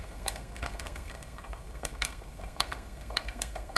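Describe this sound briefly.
Light clicks and taps of hard plastic as a Coleco Super Action Controller's housing and parts are handled and fitted back together.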